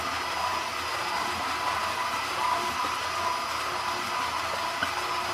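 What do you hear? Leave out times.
Electric drive of a stainless-steel cosmetic mixing tank running steadily, a motor whine over a churning hiss as the agitator shaft spins in a thick white foamy mix.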